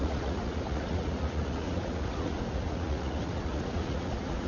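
Steady rushing of a stream or river, an even unbroken wash of water noise.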